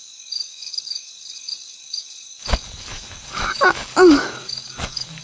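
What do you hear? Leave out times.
Crickets chirping in a steady, even repeating pattern.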